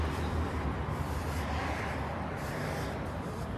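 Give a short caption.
Steady roadside street noise: a low rumble with hiss throughout and no distinct single event.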